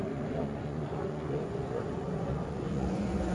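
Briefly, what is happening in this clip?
Pack of super late model stock cars lapping an oval, their V8 engines running continuously at race speed.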